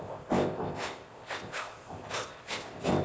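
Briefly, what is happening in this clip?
Boxer shadowboxing in a ring.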